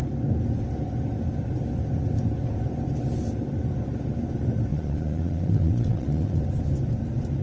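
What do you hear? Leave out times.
A motor vehicle running.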